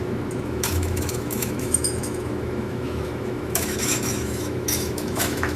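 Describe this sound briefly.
Small metal tag on a cat's collar jingling in several short bursts as the cat moves and swats at a feather wand toy, over a faint steady hum.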